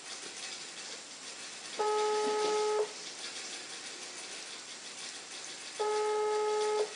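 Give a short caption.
Ringback tone of an outgoing phone call played through a phone's speaker.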